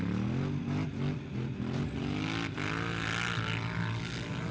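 A rally quad's engine revs up sharply as it pulls away from the start line. A little past halfway there is a short break, and a second vehicle's engine, a four-wheel-drive rally car's, revs hard as it launches from the start.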